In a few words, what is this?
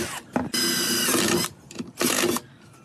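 power drill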